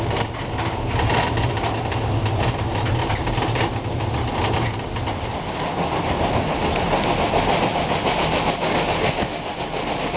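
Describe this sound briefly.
Steam locomotive running along the line, heard from its cab: a steady low rumble of the engine and wheels with rail clatter.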